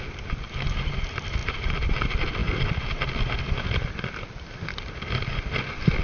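Rough wind and handling rumble on a body-worn camera's microphone while an angler cranks a baitcasting reel to bring in a small largemouth bass, with scattered short clicks; the rumble starts suddenly at the outset.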